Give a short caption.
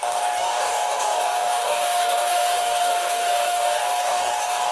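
Erector set merry-go-round model running: its small electric motor and gear train give a steady hum-like whine.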